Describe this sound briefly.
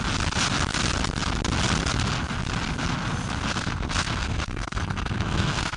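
Heavy wind buffeting on an onboard camera microphone, over the Suzuki RM250 two-stroke motocross bike's engine running hard under way.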